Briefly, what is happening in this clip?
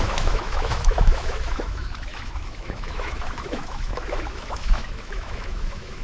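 Wading through a shallow stream: water sloshing and splashing around waders in irregular strokes, over the steady rush of the current.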